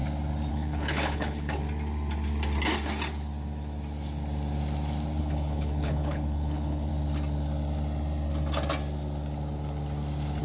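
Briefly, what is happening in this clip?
Yanmar mini excavator's diesel engine running steadily while it works its hydraulics, with scattered sharp knocks and cracks as the bucket breaks through felled oil palm fronds and soil.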